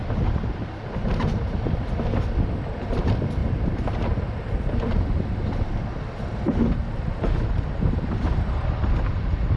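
Wind buffeting a roof-mounted action camera's microphone as the car drives, with low road rumble and a few light knocks.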